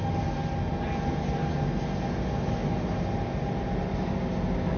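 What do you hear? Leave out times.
Inside an SMRT C651 metro car: the steady running hum of the train, with a few steady whining tones, as it slows and stops.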